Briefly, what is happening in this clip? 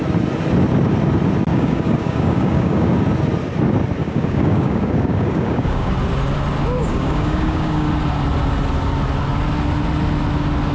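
Kawasaki 440cc two-stroke snowmobile engine driving a go-kart flat out on a top-speed run.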